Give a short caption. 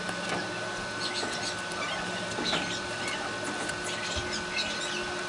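Craft cutter knife blade cutting through cardboard along a traced outline: an irregular run of small scratchy crackles and ticks, over a faint steady background tone.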